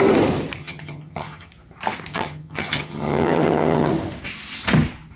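Movement and handling noise as someone walks while carrying the camera: two swelling rushes of rubbing noise, with scattered clicks and knocks between them and a sharper knock about four and a half seconds in.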